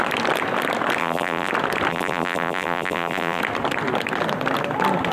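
Audience applauding: a dense, uneven patter of many hand claps.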